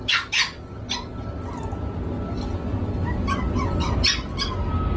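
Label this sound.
dog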